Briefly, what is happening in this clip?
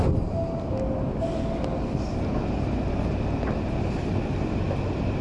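Steady hum inside a JR E231-500 series electric commuter car standing at a platform.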